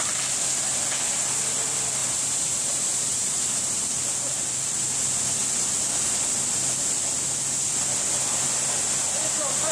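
Water spraying under pressure from a burst overhead pipe, making a steady, loud hiss with a low hum beneath it. Faint voices come in near the end.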